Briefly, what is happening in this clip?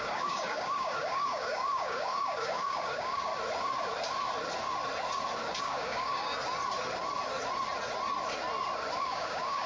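Emergency vehicle siren wailing in a fast yelp.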